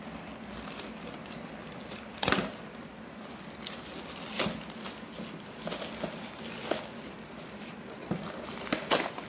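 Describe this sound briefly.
Plastic courier mailer bag crinkling and rustling as it is handled and torn open by hand.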